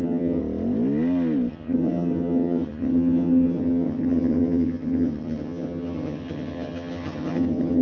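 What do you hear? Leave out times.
Dirt bike engine being ridden hard, its pitch climbing and falling over and over as the throttle is worked through the gears. The level dips briefly each time the rider rolls off, several times over.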